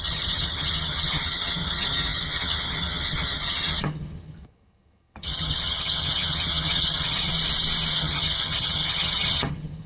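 High-voltage corona discharge from a home-made ion engine, driven by an arc lighter and a four-stage voltage multiplier, hissing in two bursts of about four seconds each. Each burst starts abruptly and fades out over about half a second, with silence before and between them.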